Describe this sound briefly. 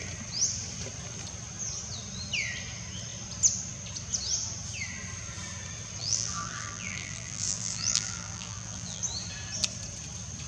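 Outdoor ambience with a bird repeatedly calling in short chirps that fall steeply in pitch, over a steady high-pitched whine.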